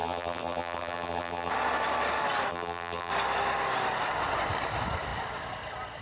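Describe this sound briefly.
International Harvester BTD20 crawler tractor's diesel engine running steadily as it tows a disc harrow.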